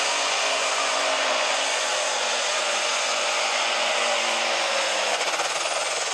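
John Deere light pro stock pulling tractor's turbocharged diesel engine running flat out under load as it drags the weight-transfer sled, with a high turbo whine over the engine noise. The engine note sinks slowly as the sled's load builds, and the whine falls away near the end.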